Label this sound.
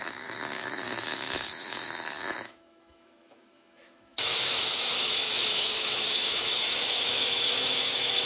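welding arc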